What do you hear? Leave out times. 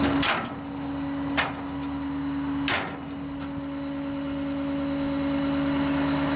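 Ford F-550 utility truck's engine running steadily at idle with the PTO engaged: a constant hum with a steady pitched note.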